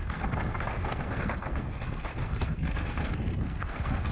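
Wind buffeting the microphone while riding a mountain bike downhill, mixed with a steady clatter of tyres and bike over a rough, rocky trail.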